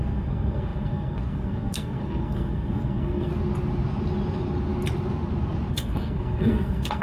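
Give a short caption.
Chewing and mouth sounds from eating mango slices: scattered wet clicks and smacks.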